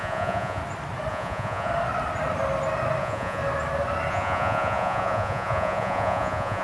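A pack of rabbit dogs baying faintly in the distance, their overlapping voices blending into one long, wavering, siren-like cry: the pack is on a rabbit's track, running it.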